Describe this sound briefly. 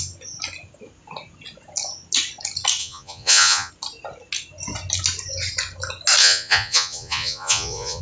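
Eating sounds.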